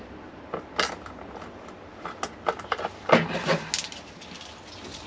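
USB-C charging cables with small metal connectors being handled and pushed into a rubber storage case: scattered clicks, light metallic clinks and rustles, loudest about three seconds in.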